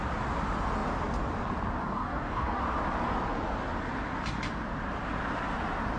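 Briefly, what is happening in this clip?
Busy road traffic: cars passing in a steady stream.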